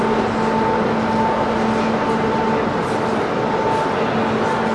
The station of the MCC "Ploshad Gagarina". You can hear people talking on the platform, the train pulls up, announces its arrival, the doors open, people are actively walking, then the doors close and the train leaves. You can hear people talking again. Covered platform.
Центральный федеральный округ, Россия